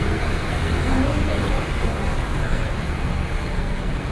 Linsen N. Rd., Taipei City - walking on the road
walking on the road, Through a variety of different shops, Walking towards the south direction
Please turn up the volume a little
Binaural recordings, Sony PCM D100 + Soundman OKM II